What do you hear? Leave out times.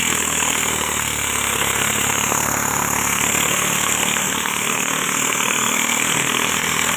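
Mahindra 275 DI tractor's three-cylinder diesel engine running while pulling a mud-loaded trailer through mud. The engine note changes abruptly several times.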